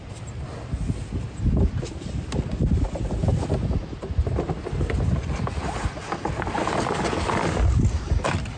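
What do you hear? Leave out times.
Rope and sailcloth rustling and knocking as line is wrapped around a furled staysail to lash it down, with scattered sharp clicks over a low rumble on the microphone that swells and fades.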